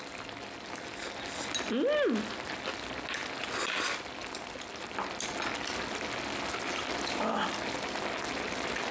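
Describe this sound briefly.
Mukbang eating sounds: noodles being slurped and chopsticks and a spoon clinking, over the steady hiss of spicy stew simmering in an electric hot pot.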